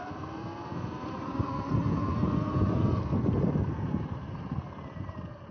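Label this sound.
electric motorcycle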